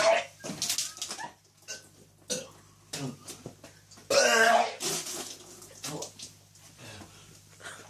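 A man belching loudly twice, once right at the start and again about halfway through, after downing a drink. Shorter grunting vocal noises come between the two belches.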